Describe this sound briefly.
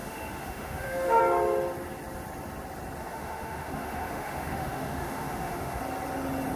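Diesel freight train passing, with the rumble of wagons on the track throughout.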